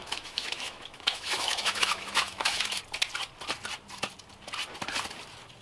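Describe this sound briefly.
Close crunching and crackling of packed snow and slushy ice being moved on and handled.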